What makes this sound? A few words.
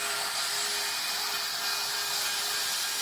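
steam locomotive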